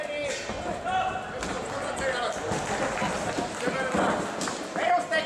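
Kickboxing blows landing: several dull thuds of gloves and kicks striking, spread about a second apart, over continuous shouting and chatter from voices around the ring.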